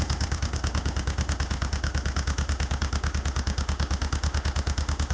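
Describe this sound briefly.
1954 John Deere 40's two-cylinder gasoline engine idling steadily with an even, rapid firing beat, warming up after a cold start.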